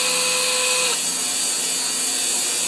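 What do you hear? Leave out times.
Cordless drill running steadily, spinning a carburetor's rubber-tipped inlet needle while the tip is squeezed in 1000-grit sandpaper with valve grinding compound to lap it smooth.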